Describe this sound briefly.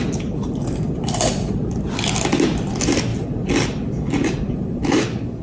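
Close-miked chewing of crunchy food: crisp fried pork skin crunched in many quick bites.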